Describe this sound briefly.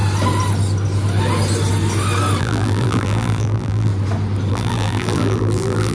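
A radio-controlled rock crawler's electric motor and geared drivetrain whining as it climbs rocks and ramps, the whine rising and falling with the throttle.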